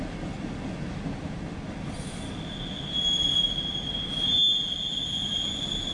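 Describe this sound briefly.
Empty coal hopper cars of a CSX freight train rolling past: a steady rumble of steel wheels on rail.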